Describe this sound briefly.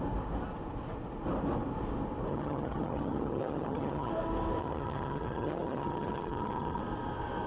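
Original Siemens VVVF inverter and traction motors of a JR East E501 series motor car whining under the floor.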